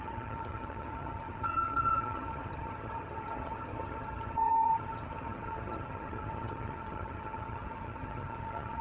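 Nokia 216 feature phone playing message alert tone previews: two short beeps about one and a half seconds in, then a single lower beep about four and a half seconds in. These are the phone's "Standard" and "Beep once" message alert settings being tried out.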